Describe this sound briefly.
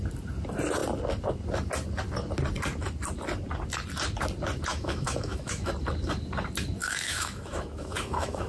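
Close-miked chewing and wet mouth smacking of someone eating fatty pork belly curry with rice, a dense run of small clicks.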